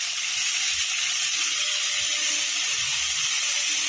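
Marinated chicken leg pieces frying in hot ghee and oil in a kadai: a steady, high sizzling hiss.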